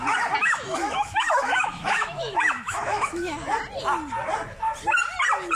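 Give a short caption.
Several dogs yapping and whining over one another without a break, a dense run of short, high yelps that swoop up and down in pitch.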